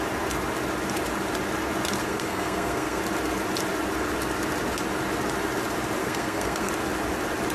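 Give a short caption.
Hot grilled salmon crackling on aluminium foil.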